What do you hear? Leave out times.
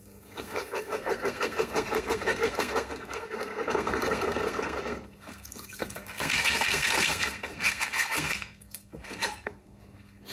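Aquarium filter media being rinsed with water: a long spell of rapidly pulsing splashing.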